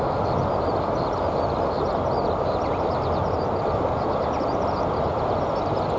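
Steady rushing outdoor background noise with many faint, short, high bird chirps scattered through it.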